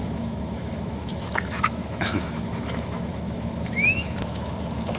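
Steady low industrial hum, with a few faint clicks and one short high chirp about four seconds in.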